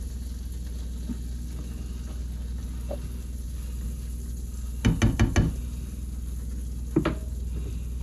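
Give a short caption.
Butter sizzling faintly as it melts over browned chicken drippings in a nonstick frying pan, loosening them, while a silicone spatula stirs and scrapes.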